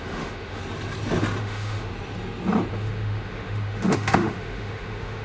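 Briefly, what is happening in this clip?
A steady low room hum with about five soft knocks and taps spread through it, the sharpest a short click late on.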